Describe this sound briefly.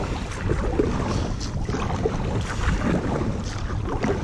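A double-bladed kayak paddle dipping and pulling through river water, with splashes and drips on each stroke, over a steady low rumble.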